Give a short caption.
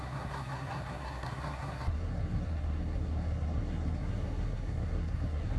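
Steady truck engine sound laid over small plastic toy trucks, idling and running. It switches abruptly to a different engine sound several times.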